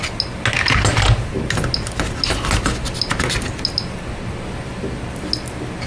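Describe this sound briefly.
Small metal watch cases and parts clicking and rattling as they are picked up and set down in a plastic parts tray.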